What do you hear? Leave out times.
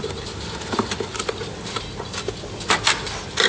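Irregular small clicks and taps of a screwdriver and metal screws as self-tapping screws are undone from a PTZ camera's cable tidy.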